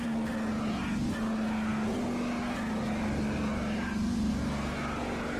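Harsh blackened gorenoise: a dense, loud wall of distorted noise over a steady low tone, with a deeper drone coming in about halfway through.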